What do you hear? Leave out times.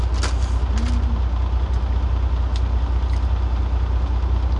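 Semi truck's diesel engine idling, a steady low rumble heard inside the cab, with a few faint clicks over it.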